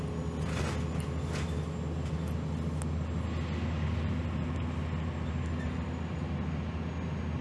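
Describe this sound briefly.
Inside a 2001 Gillig Phantom transit bus.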